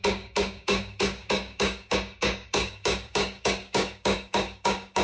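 Hammer driving a nail into the thin wooden roof board of a birdhouse: a quick, steady run of light strikes, about three a second, that stops about four and a half seconds in.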